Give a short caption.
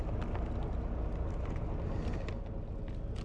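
Fishing boat's engine running steadily under way.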